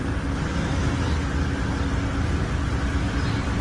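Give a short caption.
Steady background rumble with a constant low hum and no clear events.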